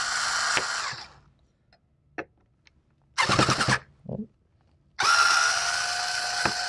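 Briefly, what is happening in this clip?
Cordless electric screwdriver running in reverse, backing out the spring-loaded screws of a server CPU heatsink.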